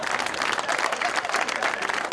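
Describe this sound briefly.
Studio audience applauding: many hands clapping in a dense, steady patter.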